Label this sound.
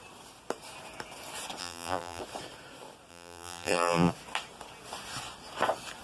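book pages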